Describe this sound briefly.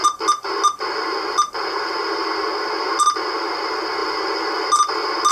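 Sideband CB radio receiver hissing with static and skip, with no interference buzz. Short beeps come singly and in quick runs as the channel knob is clicked through the channels, each one briefly cutting the static.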